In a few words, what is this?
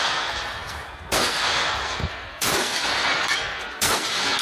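rifle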